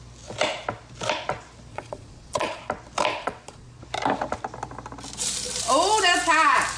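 Five sharp knocks on a wooden cutting board as onion chunks are handled. About five and a half seconds in, onion chunks go into hot oil in a cast-iron skillet and sizzle loudly.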